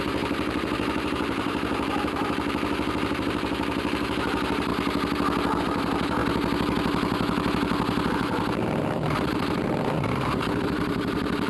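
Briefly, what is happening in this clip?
Kawasaki D-Tracker 250's single-cylinder four-stroke engine idling steadily and loudly through a Delta Barrel 4 exhaust with its silencer insert taken out, giving an open, unsilenced exhaust note.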